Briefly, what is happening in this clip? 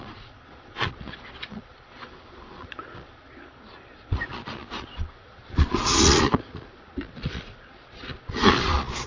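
Handling noise from aluminium extrusion rails and bagged parts being shifted in a foam-lined cardboard box: irregular scraping, rustling and sharp clicks.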